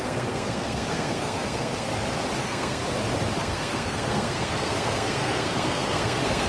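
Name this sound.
creek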